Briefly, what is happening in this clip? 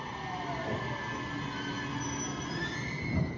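JR Kyushu 815 series electric train pulling into the platform and braking to a stop, its wheels and brakes squealing in several high tones over the running rumble.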